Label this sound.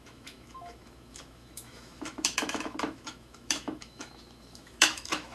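chopsticks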